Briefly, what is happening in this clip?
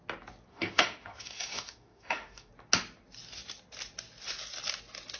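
Kitting up diamond painting drills: small plastic bags crinkling and plastic containers and lids clicking and tapping.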